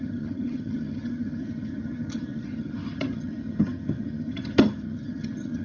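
Steady low hum in a workshop, with a few short clicks and knocks; the sharpest knock is about three and a half seconds in and another comes about a second later.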